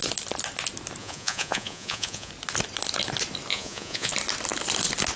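Crackly plastic Choco-Pie snack-cake wrapper crinkling in the hands, in several short bursts.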